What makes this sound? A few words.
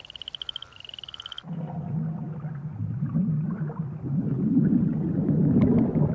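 frog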